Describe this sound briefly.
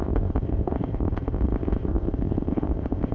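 Saturn V first stage's five F-1 rocket engines firing during launch: a loud, steady low rumble laced with dense crackling.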